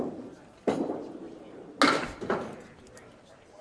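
A candlepin bowling ball thuds onto the lane and rolls, then strikes the candlepins about two seconds in with a sharp clatter that fades away.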